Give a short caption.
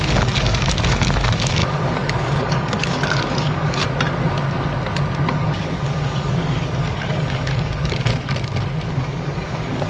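Specialized Tarmac SL7 road bike rolling along at speed.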